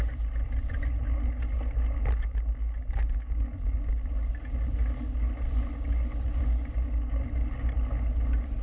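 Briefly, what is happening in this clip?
Heavy wind buffeting on the microphone of a mountain bike moving fast down a dirt road, with the tyres rolling over gravel and scattered short clicks and rattles from the bike.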